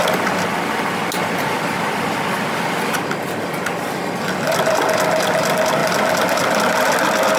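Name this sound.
sewing machine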